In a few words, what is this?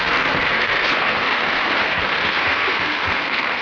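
audience applause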